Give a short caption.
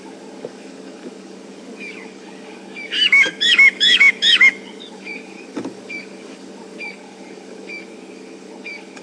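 Burchell's glossy starling calling.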